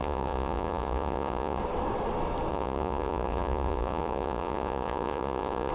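Interior noise on the top deck of a moving double-decker bus: a steady engine and road rumble, with a few sharp clicks and rattles from the bodywork.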